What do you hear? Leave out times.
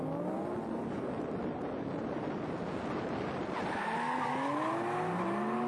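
Car engine revving up and down again and again as the car drifts, with tyres skidding.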